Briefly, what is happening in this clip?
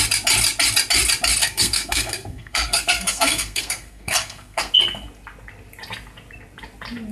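A spoon stirring thick cornmeal porridge in a metal saucepan, with rapid scraping and clicking against the pot.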